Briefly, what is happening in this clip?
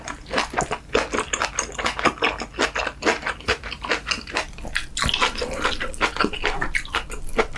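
Close-miked eating.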